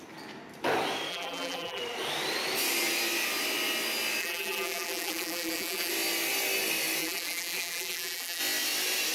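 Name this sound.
power tool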